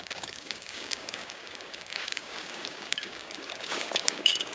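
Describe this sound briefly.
Small, freshly lit twig-and-stick kindling fire crackling, with many short, irregular pops.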